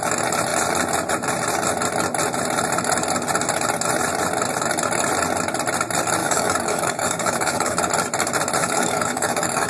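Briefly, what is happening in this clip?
Twin engines of a sterndrive performance boat running on the trailer, exhausting through the stern tips.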